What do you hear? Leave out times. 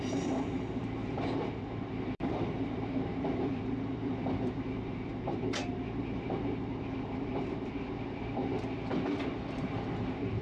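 A Class 150 diesel multiple unit running along the line: a steady diesel engine drone and wheel-on-rail rumble, with occasional sharp clicks.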